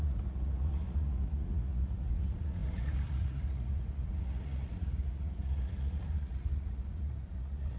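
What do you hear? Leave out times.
Low, steady rumble of a car moving slowly in traffic, heard from inside the cabin: engine and road noise.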